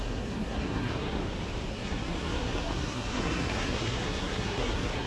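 Ocean surf breaking and washing up the sand, with steady wind rumble on the microphone.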